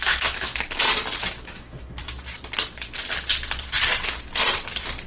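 Plastic trading-card pack wrapper crinkling and crumpling in gloved hands in irregular bursts, along with the rustle of cards being handled.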